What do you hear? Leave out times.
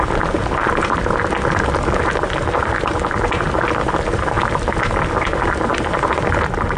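Water boiling hard in a pot: a dense bubbling with many small pops, over a low rumble.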